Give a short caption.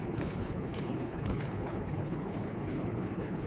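Automatic solder-feed soldering gun at work on a lithium-ion cell terminal: irregular short, sharp clicks and crackles over steady background noise.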